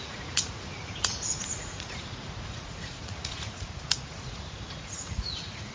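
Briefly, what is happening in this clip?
Birds chirping and calling in short, quick sweeping phrases, heard on and off throughout, with a few sharp clicks and some dull low thumps.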